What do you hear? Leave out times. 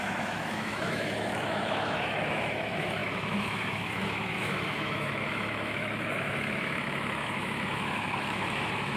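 John Deere 5204 tractor's three-cylinder diesel engine running steadily under load as its rear rotavator churns through dry stubble soil, a dense grinding hiss over the engine's drone.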